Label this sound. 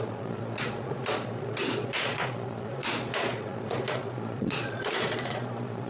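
air hockey table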